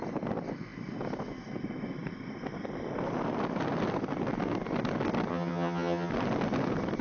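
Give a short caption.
Loud wind rush buffeting the microphone of a moving open vehicle, with the vehicle's engine running underneath.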